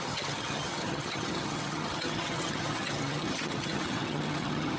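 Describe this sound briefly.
Riding a bicycle along an asphalt street.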